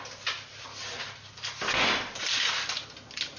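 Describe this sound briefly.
Sliced turkey sausage sizzling in a nonstick frying pan, with the clinks and knocks of utensils and the pan being handled.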